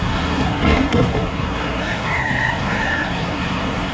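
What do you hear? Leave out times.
Wood-Mizer LT35 portable band sawmill running under load, its bandsaw blade cutting through a large Douglas fir log.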